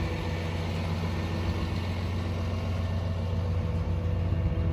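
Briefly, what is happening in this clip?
Kenworth T270 rollback tow truck's 300-horsepower PACCAR diesel engine idling steadily.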